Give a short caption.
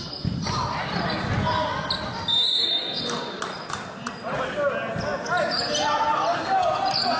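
Basketball game in a large sports hall: the ball bouncing on the court amid indistinct calling and chatter from players and onlookers, all echoing in the hall.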